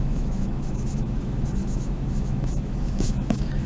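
Pen writing on lined notebook paper: a run of short strokes as a line of algebra is written out.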